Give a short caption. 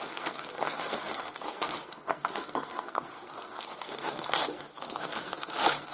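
Brown wrapping paper crinkling and rustling as it is cut and pulled open by hand, a steady dense crackle throughout.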